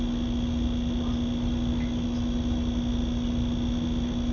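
Steady machine hum with a thin high whine above it, unchanging throughout.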